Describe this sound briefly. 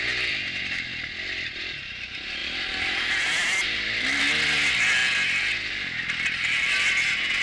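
KTM 250 four-stroke motocross bike's engine heard from on board, revving up and down with wind rushing over the camera.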